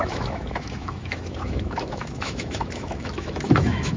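Wind buffeting the microphone over water lapping at the hull of a small open boat, with faint scattered clicks and a thump near the end.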